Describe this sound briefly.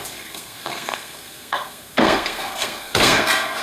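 Lumps of soft clay slapped and slammed down onto a wooden wedging board during wedging: a few light knocks.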